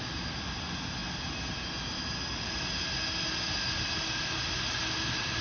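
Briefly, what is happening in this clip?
Cooling fans of rack-mounted servers and network equipment running.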